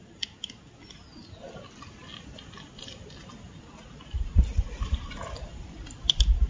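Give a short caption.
Wet mud squelching and dripping, with scattered small clicks and knocks, as thin wooden sticks are pushed into a muddy puddle and handled to set a bird trap.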